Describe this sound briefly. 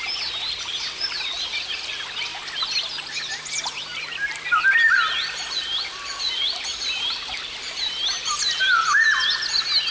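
Rainforest ambience: a dense chorus of birds chirping and trilling in rapid high notes.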